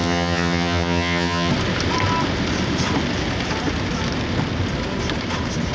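Heavy rain hitting the windshield and roof of a moving car, heard inside the cabin: a steady hiss with many separate drop ticks over low road noise.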